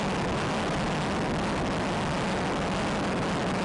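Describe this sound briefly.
Police cruiser driving fast on the highway: a steady, loud engine drone with road and wind noise, unbroken throughout.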